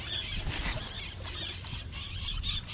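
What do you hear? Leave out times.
Wind noise on the microphone throughout.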